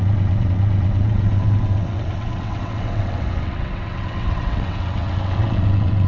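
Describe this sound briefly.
Mercedes-Benz 190E engine idling steadily, its note shifting a few times.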